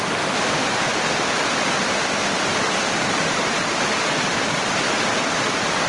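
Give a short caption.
Waterfall pouring and splashing down a rock face: a loud, steady rush of falling water.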